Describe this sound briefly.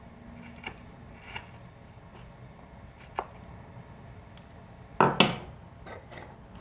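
Small hand carving tool cutting wood in short, faint strokes, heard as a few scattered snicks.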